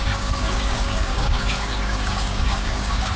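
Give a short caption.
Churned water splashing and trickling steadily in a koi tub, with small irregular drips, over a steady low hum.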